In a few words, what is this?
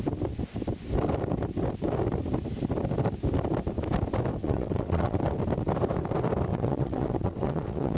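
wind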